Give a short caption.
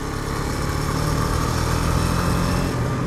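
KTM Duke 250 single-cylinder engine under way.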